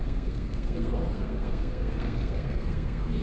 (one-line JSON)
{"title": "Hualien Station, Taiwan - The station hall at night", "date": "2014-02-24 18:40:00", "description": "The station hall at night\nPlease turn up the volume\nBinaural recordings, Zoom H4n+ Soundman OKM II", "latitude": "23.99", "longitude": "121.60", "timezone": "Asia/Taipei"}